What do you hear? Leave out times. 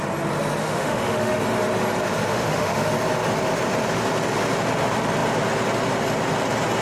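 JCB 3DX backhoe loader's diesel engine running and revving as the machine backs up, its reversing alarm beeping rapidly.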